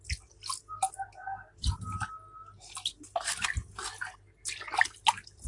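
Irregular small clicks, rustles and drips of water as containers of water are handled over a plastic culture tub, with a short thin tone about two seconds in.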